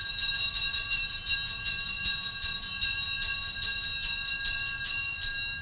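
Altar bells (sanctus bells) shaken in a rapid, continuous peal, marking the elevation of the chalice at the consecration. The shaking stops near the end and the bells ring on briefly as they die away.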